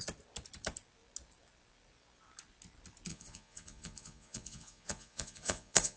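Typing on a computer keyboard: irregular runs of sharp key clicks, with a short pause about one and a half seconds in before the typing resumes.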